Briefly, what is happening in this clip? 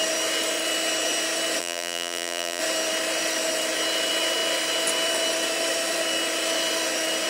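Handheld electric mixer running steadily, its beaters whisking eggs and sugar in a glass bowl.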